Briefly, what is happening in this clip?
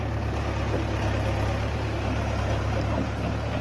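JCB 3DX backhoe loader's diesel engine running steadily under load.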